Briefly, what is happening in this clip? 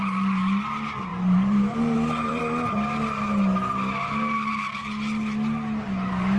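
Nissan Skyline R32 GTS-T's turbocharged straight-six revved hard, its pitch climbing and dropping again and again, while the spinning rear tyres squeal steadily in a smoky burnout.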